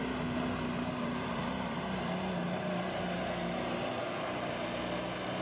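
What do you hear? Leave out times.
Peterbilt hot rod semi's diesel engine running flat out under load as it pulls the sled, with a steady high turbo whine over the engine note.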